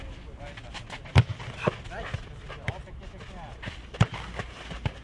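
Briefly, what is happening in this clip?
Futnet ball being kicked, headed and bouncing on a clay court.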